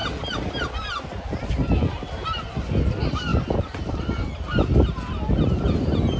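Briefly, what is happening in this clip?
Gulls calling.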